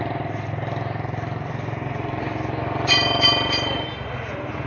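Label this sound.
vehicle horn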